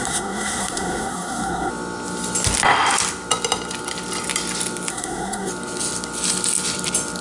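Plate and food handling: one sharp knock about two and a half seconds in, then faint small clicks and rustles as a quesadilla is picked up, over a faint steady hum.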